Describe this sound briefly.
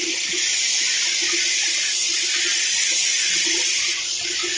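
Compressed-air paint spray gun hissing as it sprays.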